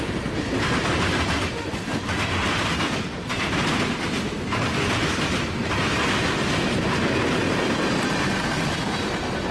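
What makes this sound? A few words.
freight train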